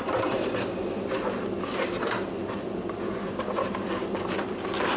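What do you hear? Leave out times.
Light clicks and knocks of a utensil against a baking dish as its rim is cleaned.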